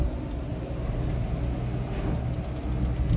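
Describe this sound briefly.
Steady low rumble and rattle of a POMA gondola cable-car cabin, heard from inside the cabin as it moves out of the station and runs along the rope.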